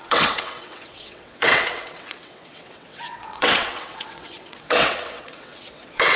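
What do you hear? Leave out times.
Rinaldi "American" boy's axe chopping into a fallen beech log.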